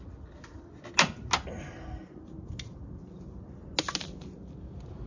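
A few sharp plastic clicks and snaps, two close together about a second in and another near the end, as a plastic bracket and its clips are worked loose by hand.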